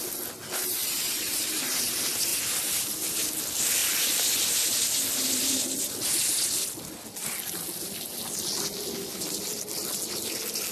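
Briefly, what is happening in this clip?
Water running and splashing steadily in a backyard pond setting.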